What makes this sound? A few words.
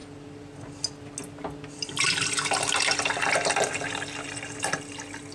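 draining water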